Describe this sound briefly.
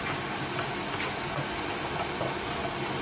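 Instant noodles sizzling in a frying pan while a spatula scrapes and taps against the pan, making scattered clicks.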